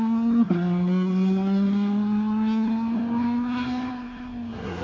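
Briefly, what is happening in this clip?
Sports cars lapping a race circuit one after another, engines revving up and dropping back through gear changes as they go by.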